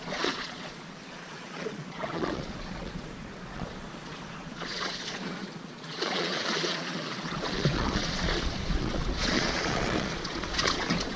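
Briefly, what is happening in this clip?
Water splashing and sharp knocks as a hooked striped bass is drawn alongside a small boat and lifted aboard by hand.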